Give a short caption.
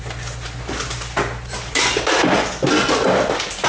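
Handling noises: a few clicks and knocks.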